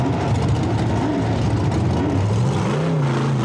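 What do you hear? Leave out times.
Rock bouncer's engine revving hard as the buggy claws up a loose dirt hill, its pitch rising and falling again and again as the driver blips the throttle.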